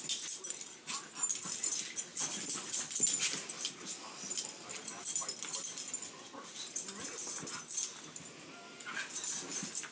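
Two West Highland white terriers play-fighting, making short dog sounds and scuffles in irregular bursts.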